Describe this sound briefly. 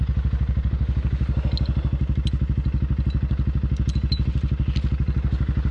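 ATV engine running at low revs with a few light clicks and knocks.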